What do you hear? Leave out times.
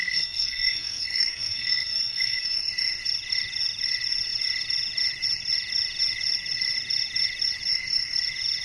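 Night chorus of several insects singing together at different pitches.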